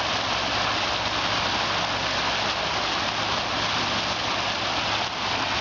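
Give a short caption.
Fountain with several foaming aerated water jets splashing steadily into a round stone basin, a continuous rushing water noise.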